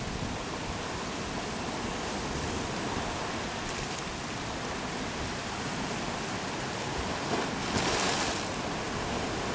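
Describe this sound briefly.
Surf washing over a rocky shore, with a sea blowhole spouting spray in a few rushing bursts.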